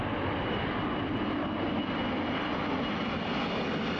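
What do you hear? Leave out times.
Boeing 747-400ER's four General Electric CF6-80C2 engines at takeoff power as the jet climbs out and passes overhead.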